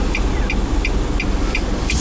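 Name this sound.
turn signal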